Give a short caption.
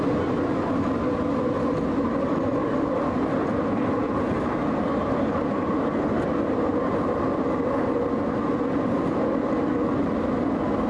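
Tandy Center Subway's rebuilt PCC streetcar running steadily along its track, heard from on board: an even rumble of wheels on rail with a faint steady whine.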